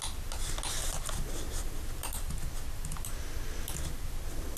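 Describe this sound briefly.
Computer keyboard keys and mouse buttons clicking at irregular intervals.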